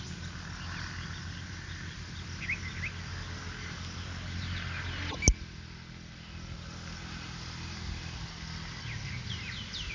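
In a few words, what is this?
birds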